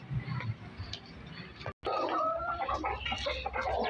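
Chickens clucking, louder and busier in the second half after a brief cut-out about one and a half seconds in.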